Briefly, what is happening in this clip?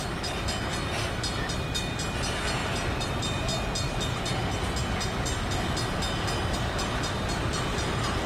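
Freight train of covered grain hopper cars rolling past: a steady, continuous noise of steel wheels on rail.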